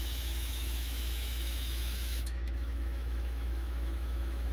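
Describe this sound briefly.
Mitsubishi FA-20 CNC wire EDM machine running: a steady low hum with the hiss of water flushing around the wire guides. The hiss drops away and comes back several times.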